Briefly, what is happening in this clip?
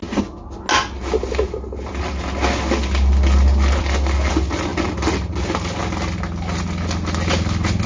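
Plastic packaging crinkling and rustling as bags of rusks are handled and their contents tipped into a large plastic jar.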